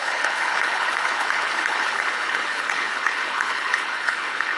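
Large audience applauding steadily, with sharper single claps about three times a second from one person clapping close to the microphone.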